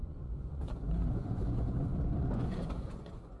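Car driving in traffic, its engine and road rumble swelling about a second in and easing off near the end, with a few sharp clicks.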